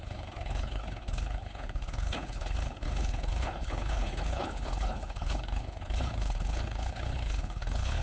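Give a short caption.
Diesel engine of a red Mahindra tractor running hard under load as it hauls a loaded trolley through deep soft dirt. The engine rumble is heavy and uneven.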